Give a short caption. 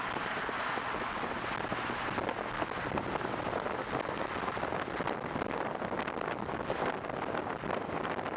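Car driving on a wet road, heard from the moving car.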